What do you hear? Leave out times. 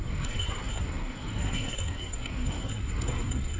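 Cannondale Scalpel full-suspension mountain bike riding down a dirt singletrack: a steady run of tyre noise and chain and frame rattle, with wind rumble on the microphone.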